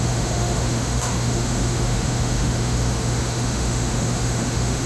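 Steady fan-like hiss and low hum of the equipment in a synchrotron beamline hutch around a Stäubli robot arm sample automounter. A faint steady tone stops about a second in, just before a single sharp click.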